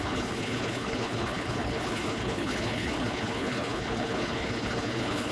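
Steady hum and hiss of a running fan, with a faint constant tone.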